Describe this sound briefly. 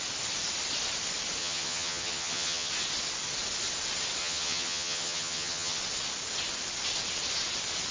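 Deliberately overdriven 'estourado' meme audio: a constant, loud, clipped static hiss pinned at full volume, with no distinct events. It is the blown-out soundtrack of a shower's running water, distorted past recognition.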